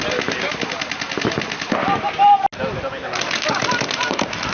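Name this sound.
paintball marker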